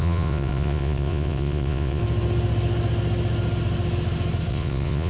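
Gravel train rolling by with a steady, loud low rumble. A faint high-pitched wheel squeal comes and goes several times.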